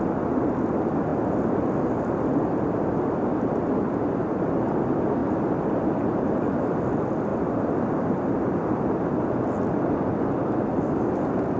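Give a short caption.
Steady roar of floodwater rushing over and below a dam, an even rushing noise with no let-up.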